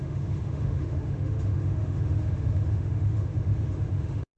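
Steady low rumble of a vehicle's engine and road noise heard from inside the cab while driving on a wet highway. The sound cuts out completely for a moment near the end, then the rumble resumes.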